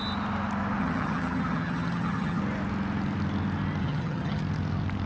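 A steady low engine drone whose pitch sinks slowly about two-thirds of the way through, under a constant wash of noise. A short referee's whistle blast sounds right at the start, as the tackle ends the play.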